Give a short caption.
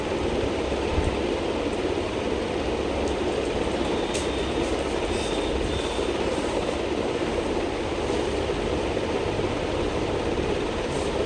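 Steady background noise, an even rumble and hiss with no speech, holding level throughout, with a couple of faint ticks.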